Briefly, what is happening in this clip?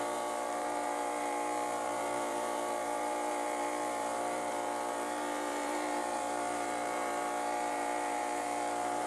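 Homemade shaker table running, vibrating a wooden mold filled with a thick cement and grog mixture so that it flows and levels.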